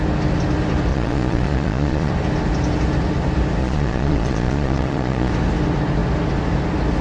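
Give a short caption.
Mercedes-Benz Citaro O530 bus at a steady cruise: an even engine drone with road noise, heard from inside the cabin.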